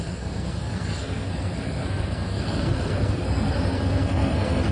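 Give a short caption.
Taiwan Railways freight train rolling past on a viaduct.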